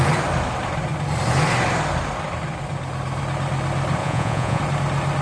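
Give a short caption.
Carbureted built crate 350 V8 running at a fast idle, blipped up in short revs a few times, with a rattling/knocking noise under it.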